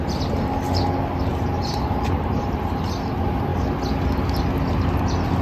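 Small birds chirping in short repeated notes, about two a second, over a steady low outdoor rumble.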